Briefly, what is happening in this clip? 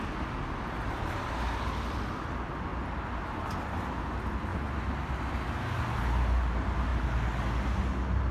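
Street traffic: cars driving past.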